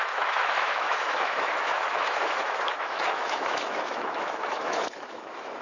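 Steady splashy rushing of water lapping against a small boat's hull, easing somewhat about five seconds in.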